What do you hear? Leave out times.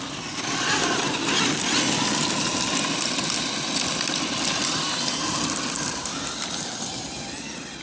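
Thunder Tiger e-MTA radio-controlled electric monster truck driving about, its motor whine rising and falling as it speeds up and slows.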